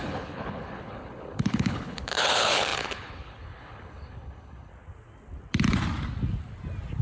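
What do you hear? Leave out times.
Fusion Core consumer fireworks cake firing.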